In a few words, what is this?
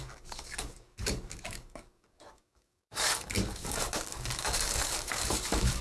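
computer keyboard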